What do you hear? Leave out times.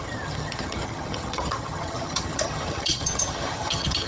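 Irregular light clicks and knocks of a motorcycle clutch cable being handled and routed by hand.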